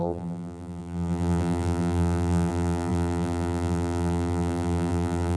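Steady electrical mains hum: a low buzzing hum with many overtones. It swells louder about a second in and then holds level.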